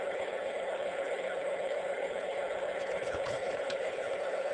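Lionel Lion Chief Mystery Machine diesel locomotive standing stopped, its onboard speaker playing a steady idling diesel hum. A few light papery rustles and clicks come about three to four seconds in.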